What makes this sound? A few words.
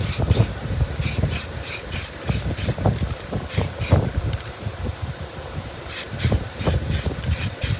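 spray can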